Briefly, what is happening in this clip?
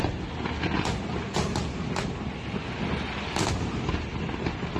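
Aerial fireworks shells bursting in a display: sharp bangs at irregular intervals, some in quick clusters, over a continuous low rumble.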